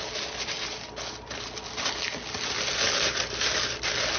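Tissue paper crinkling and rustling as it is pulled and crumpled by hand, a little louder in the second half.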